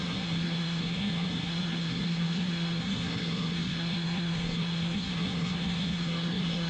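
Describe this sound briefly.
Czech Sport Aircraft SportCruiser's Rotax 912 engine and propeller droning steadily in flight, with a rush of air noise; the low tones shift slightly in pitch a few times.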